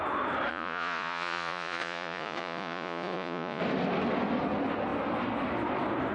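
Jet noise from six Northrop F-5E Tiger II fighters flying past in close formation, each powered by two J85 turbojets. The sound is loud and steady, swelling about half a second in and holding.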